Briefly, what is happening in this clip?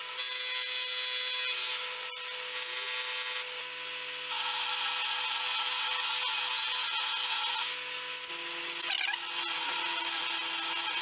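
Benchtop milling machine's end mill cutting steel that has been annealed after hardening, a steady rasping cut over the whine of the spindle motor, with short dips in the cutting noise.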